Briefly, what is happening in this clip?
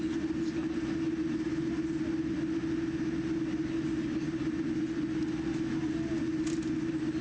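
Boeing 787-9 cabin noise while taxiing: the engines and air-conditioning give a steady rumble with a constant low hum.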